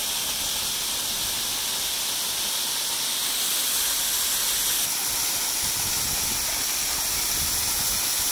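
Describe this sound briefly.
Waterfall: a steady, hissing rush of falling water that holds evenly without a break.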